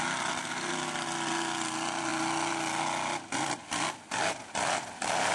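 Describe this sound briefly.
Big-engined mud-bog truck running loud, its engine revved up and down several times.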